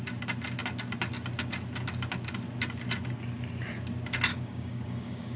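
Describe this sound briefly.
Scattered small clicks and taps of a screwdriver and fingers on screws, metal and plastic parts inside a desktop computer case.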